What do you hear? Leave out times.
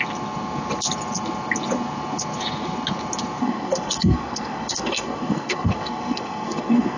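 A person chewing a mouthful of soft banana close to the microphone: faint wet mouth clicks and smacks at irregular intervals, with two low thumps.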